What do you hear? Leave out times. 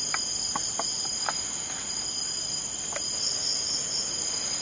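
Night insect chorus: a steady high-pitched drone with a pulsing, rhythmic trill just below it. A few faint clicks come here and there.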